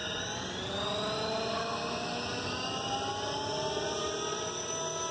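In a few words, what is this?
RC helicopter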